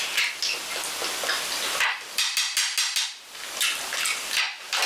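Close-up eating sounds of a person eating fried fish by hand: chewing and mouth clicks, with a quick run of about six sharp clicks about two and a half seconds in.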